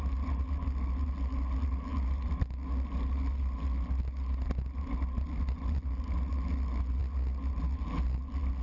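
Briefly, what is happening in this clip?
Wind rumble and wet road noise from a road bike racing on rain-soaked pavement, picked up muffled through a waterproof GoPro housing mounted on the bike.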